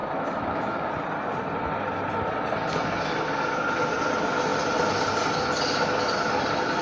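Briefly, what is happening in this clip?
Steady hum and whine of a plano milling machine's electric motor and gear drive running.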